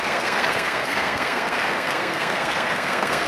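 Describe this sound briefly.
Crowd in an ice hockey arena applauding steadily, many hands clapping at once without a break.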